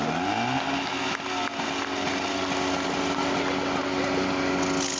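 Portable fire pump's engine running hard while driving water through the hose lines. Its pitch rises about half a second in, then holds steady, with a couple of knocks early on.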